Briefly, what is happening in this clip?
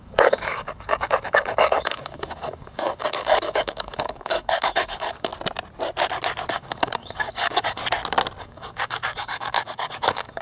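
Knife cutting a thin plastic water bottle: scraping and crinkling of the plastic, broken by sharp cracks.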